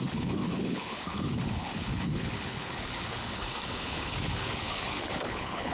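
LCO-1000 walk-behind broadcast spreader pushed across grass, its wheels and gear-driven spinner running with a rattling, ratchet-like clicking. A sharp click comes about five seconds in, as the spreader is brought to a stop.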